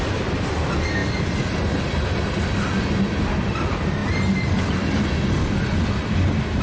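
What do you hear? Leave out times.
Freight cars of a long mixed train rolling past close by: a steady loud rumble of wheels on rail with clicks over the joints.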